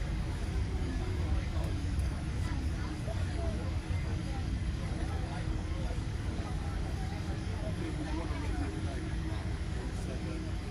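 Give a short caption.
Steady low rumble in the cabin of a Boeing 787-8 Dreamliner taxiing with its GEnx-1B engines at idle. Passengers talk indistinctly over it.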